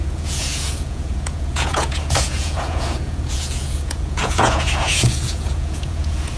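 Pages of a paperback activity book being turned by hand, with several soft paper swishes and rustles every second or two over a faint steady hum.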